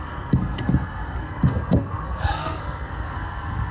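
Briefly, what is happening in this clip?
Tesla Supercharger connector and cable being handled and plugged into a Tesla's charge port: a run of clicks and knocks.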